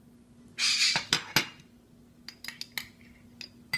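A metal spoon knocking and clinking against small ceramic ramekins as sauce ingredients are spooned together. There is a short scraping rush with a few sharp knocks about a second in, then a run of light, ringing clinks through the second half.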